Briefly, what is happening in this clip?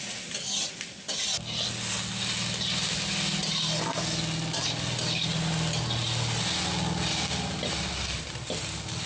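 Spice paste with garlic sizzling as it fries in a wok, with a metal spatula scraping and stirring against the pan.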